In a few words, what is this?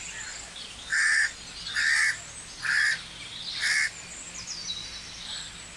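crow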